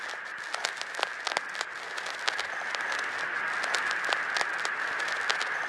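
Crackle and hiss of an old recording: a steady thin hiss with scattered, irregular clicks and pops.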